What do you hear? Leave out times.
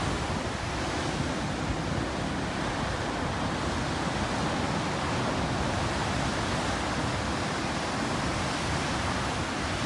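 Ocean surf breaking over rocks and washing around a cliff base: a steady rush of churning white water.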